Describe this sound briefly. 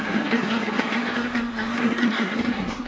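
Electric drain-snake machine running, its motor giving a steady hum while the spinning cable rattles as it is fed down into a clogged main sewer line.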